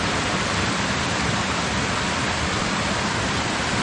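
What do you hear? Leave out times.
Waterfall: a steady, even rush of falling water.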